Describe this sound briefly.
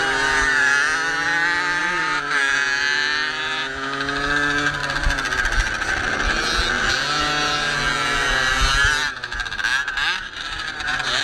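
Onboard sound of a Jawa Pionier 50 cc two-stroke single-cylinder engine racing flat out, its pitch rising and falling over and over as the rider accelerates, shifts and backs off for corners.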